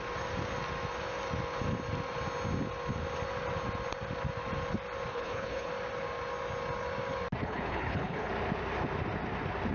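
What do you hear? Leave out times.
Wind buffeting the microphone in gusts over a steady mechanical hum from idling fire engines at the roadside.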